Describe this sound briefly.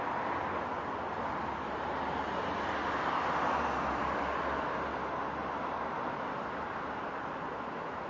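Road traffic.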